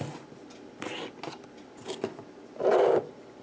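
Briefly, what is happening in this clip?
Handling noise: a series of short, irregular rubbing and scraping noises against the microphone as a handheld camera is moved about.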